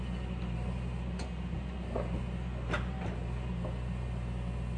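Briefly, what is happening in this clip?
JCB 3DX backhoe loader's diesel engine running steadily.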